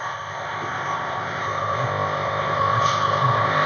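Small electric brewing pump switched on to recirculate hot wort through a plate chiller: a steady motor hum that grows louder, with a steady whine joining about one and a half seconds in.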